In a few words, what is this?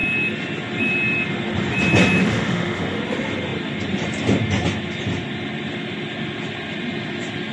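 tram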